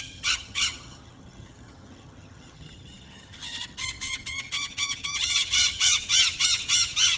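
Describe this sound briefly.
Maritaca parakeets screeching.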